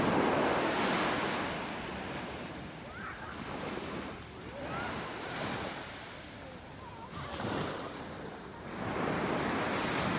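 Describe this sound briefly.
Small waves breaking and washing up a sandy beach.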